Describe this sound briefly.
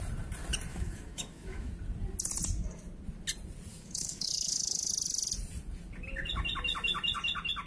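Caged rambatan doraemon songbird calling with short, sharp high chirps scattered throughout.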